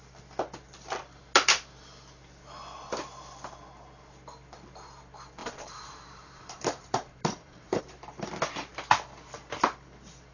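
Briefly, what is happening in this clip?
Irregular clicks and knocks of plastic food containers and lids being picked up, opened and set down on a table among dishes, a few of them sharp and loud.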